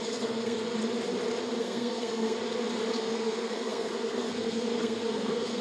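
A mass of honeybees buzzing together: a steady, even hum.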